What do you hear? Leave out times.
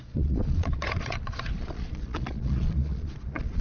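Scattered clicks and knocks of gear being handled in the plastic cockpit of a fishing kayak, over a low rumble of wind on the microphone.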